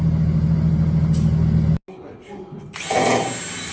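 Turbocharged drift-car engine idling steadily. It cuts off abruptly about halfway through, and about a second later a hand-held power tool starts running loudly under the car.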